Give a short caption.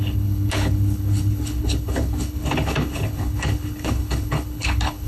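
Screwdriver working out the screws of a Honda Scoopy-i's plastic speedometer cover.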